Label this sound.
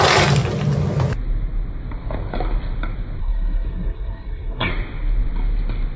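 coffee capsules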